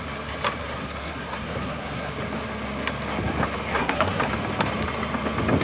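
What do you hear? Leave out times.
Volvo EC290BLC crawler excavator's diesel engine running steadily with hydraulic work as the machine slews and moves its boom and bucket.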